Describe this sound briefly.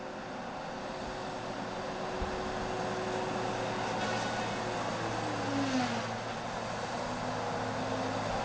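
Tigercat rubber-tired feller buncher working, its diesel engine running steadily and slowly growing louder.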